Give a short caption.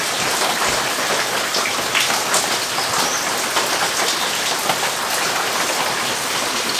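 Steady rain falling: an even hiss with many scattered drop ticks.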